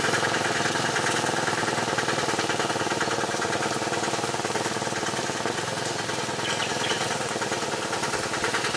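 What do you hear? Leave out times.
Small vehicle engine idling steadily, with an even running pulse.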